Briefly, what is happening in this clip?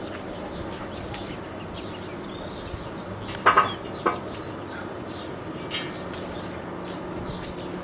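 Small birds chirping on and off in the background, with a faint steady hum under them.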